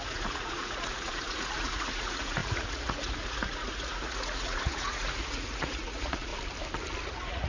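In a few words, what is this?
water channel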